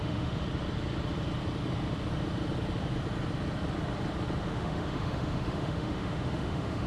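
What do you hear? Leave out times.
Steady rumble of a moving vehicle.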